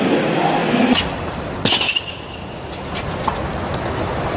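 Two sharp knocks of a tennis ball, the second louder, in the first two seconds, with a brief shoe squeak on the hard court right after, then the low hush of a stadium crowd.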